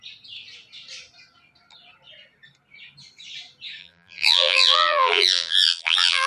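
Indian ringneck parrot chattering softly in short high chirps, then about four and a half seconds in breaking into loud squawking calls that swoop up and down in pitch.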